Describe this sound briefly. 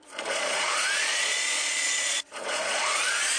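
Mitre saw running in several bursts, cutting slots into wood.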